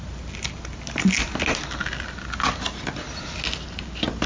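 Glitter heat transfer vinyl being picked and peeled off its clear carrier sheet with a weeding hook: scattered short crackly tearing sounds, about six of them, the sharpest a little before two seconds in.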